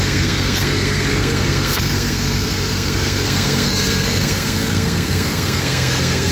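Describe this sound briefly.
Passenger jeepney engine and road noise heard from inside the open-sided cabin: a steady low engine drone under a rush of wind and road noise.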